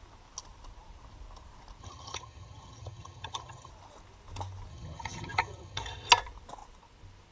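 Scattered metallic clicks and knocks from bicycles over a low steady rumble, with one sharp, louder click about five and a half seconds in and another near the end.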